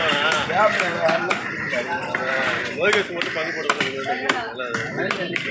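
A heavy steel cleaver chopping a paarai (trevally) into pieces on a wooden log block: a series of irregular sharp knocks as the blade goes through the fish and strikes the wood, with voices talking in the background.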